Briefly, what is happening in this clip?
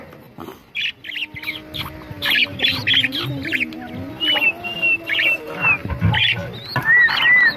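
Caged birds chirping and calling: many quick high chirps and short runs of repeated whistled notes, over a low wavering tone, with a few sharp knocks.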